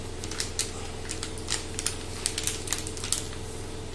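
Plastic flour packet crinkling and crackling as it is handled and gram flour is poured out of it into a steel bowl: irregular sharp crackles over a steady low hum.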